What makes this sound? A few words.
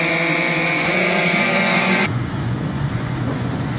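motorcycle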